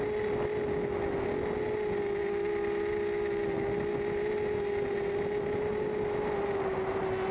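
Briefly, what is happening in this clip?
FPV quadcopter's electric motors and propellers whining, heard on board the craft, with the pitch wavering up and down as the throttle changes.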